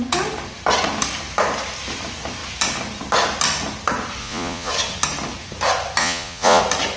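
Metal wok spatula scraping and knocking against a steel wok as green vegetables are stir-fried, in quick irregular strokes about two a second. The loudest stroke comes near the end.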